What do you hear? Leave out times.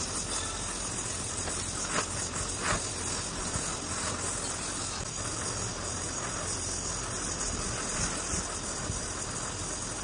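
Gas welding torch flame hissing steadily as filler rod is melted onto a gear's worn teeth, with constant fine crackling from the sparks.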